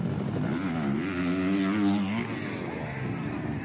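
Enduro dirt bike engine revving: the note dips, climbs and holds steady for about a second, then falls away.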